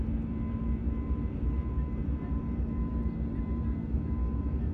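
Jet airliner's engines heard from inside the cabin during the climb after takeoff: a loud, steady rumble with a held whine over it.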